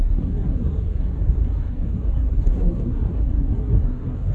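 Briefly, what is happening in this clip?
Steady low rumble of a car driving along a highway, heard inside the cabin: engine and tyre noise.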